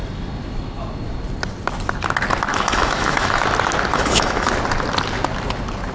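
Brief, scattered applause: a few people clapping, starting about one and a half seconds in, thickening for a couple of seconds and dying away.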